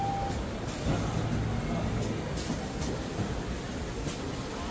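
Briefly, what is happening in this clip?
Automatic fabric cutting and folding machine running.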